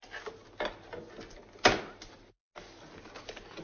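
Craft materials being handled on a tabletop: a few light taps and knocks as card and plates are moved and set down, the sharpest knock about two seconds in. The sound cuts out to silence twice, briefly.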